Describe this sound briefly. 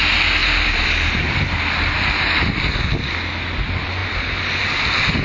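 Traffic on a wet road: a steady hiss with a low hum underneath, and wind rumbling on the microphone.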